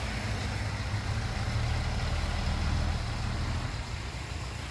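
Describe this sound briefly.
Small dump truck's diesel engine running at low speed with a steady deep rumble.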